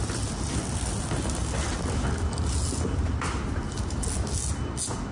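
Orange masking tape being peeled off a freshly painted textured wall, with a few sharper crinkles near the end as the strip is bunched up in gloved hands.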